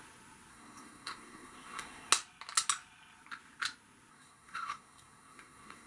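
Light clicks and taps from a small metal Matrix of Leadership piece being turned over and worked in the fingers, a scattered handful of them, the sharpest about two and a half seconds in.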